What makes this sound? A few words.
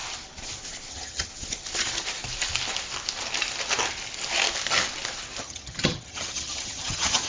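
packing foam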